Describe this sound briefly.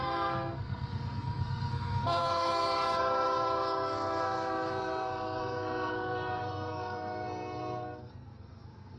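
Freight locomotive air horn sounding for a grade crossing.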